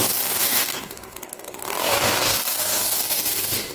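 Gas-powered string trimmer being throttled up and let back to idle: it runs at speed, drops to idle about a second in, revs up again for nearly two seconds, then falls back to idle near the end.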